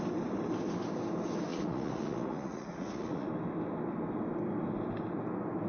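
Steady road and engine noise of a car being driven, with a higher hiss over the first half that stops about three seconds in.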